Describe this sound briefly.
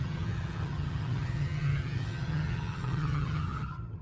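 Old International pickup doing a burnout: the engine is held at high revs while the rear tyres spin and squeal in a wavering screech that rises and falls.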